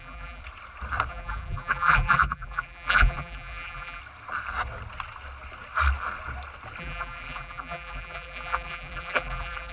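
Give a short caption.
Water rushing and splashing along the hull of a racing kayak as it is paddled, with low wind rumble on the microphone.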